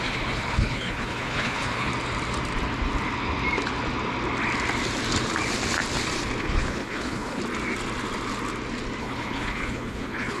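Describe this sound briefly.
Wind rumbling on the microphone over water washing against shore rocks, with a few scattered sharp clicks.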